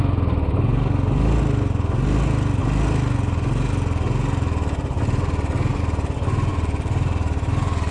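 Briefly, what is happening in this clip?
Motorcycle engine running as the bike pulls away and rides along a road.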